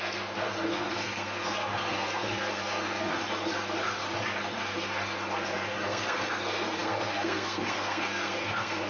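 Saltwater aquarium's circulating water running steadily, a splashing trickle of the filtration flow with a low steady hum from the pump underneath.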